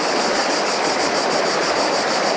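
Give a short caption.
Steady rushing of flowing river water, with a high, evenly pulsing buzz above it.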